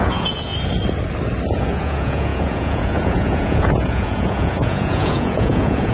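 A motorbike running steadily along a road, with wind buffeting the phone's microphone.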